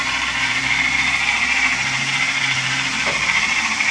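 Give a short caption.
N scale model steam locomotive and passenger cars running up a track helix: a steady whir and rattle of small wheels and motor on the track.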